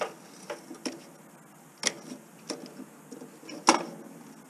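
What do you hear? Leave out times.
Irregular metallic clicks, taps and rattles of parts and wiring being handled while a commercial washing machine is stripped for scrap. The louder clinks come now and then, with quiet handling between.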